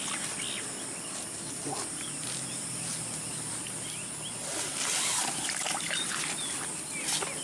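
Outdoor ambience of a steady high insect drone with scattered short bird chirps. About five seconds in there is a burst of louder, sharper noise lasting roughly a second.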